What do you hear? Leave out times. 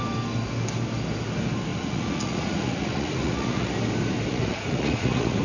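JR electric commuter trains moving along a station platform: a steady low motor hum under wheel-on-rail noise.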